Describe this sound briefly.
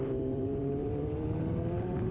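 Kawasaki ZX-10R's inline-four engine heard from the rider's seat, running steadily at cruising speed with wind noise.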